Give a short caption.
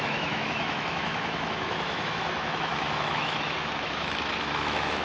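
Helicopter flying low, its rotor blades beating fast and steadily over the engine's drone.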